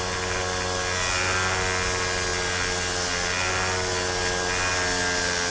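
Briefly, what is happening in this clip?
Bench grinder running a wire brush wheel, a steady motor hum with a hiss, as a rusty metal sleeve is held against the spinning wire wheel to strip rust.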